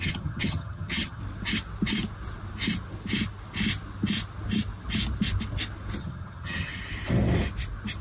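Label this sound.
marker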